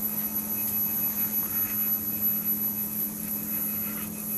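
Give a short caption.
Homemade CNC router's stepper-driven axes running a Mach3 job: a steady motor whine whose pitch and pattern change as the moves change.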